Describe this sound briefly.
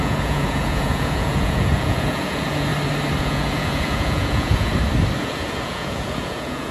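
Renfe class 106 (Talgo Avril) electric high-speed train at the platform.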